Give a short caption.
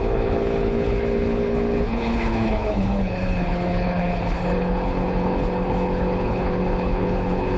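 Toyota MR2 race car engine at high revs under load, heard from inside the stripped cabin.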